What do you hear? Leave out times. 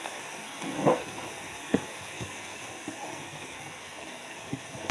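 Steady background hiss with a handful of short, sharp clicks and knocks scattered through it.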